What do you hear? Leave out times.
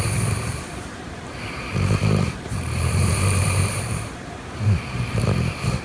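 A sleeping Weimaraner snoring.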